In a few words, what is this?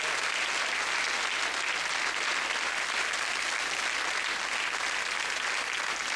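applause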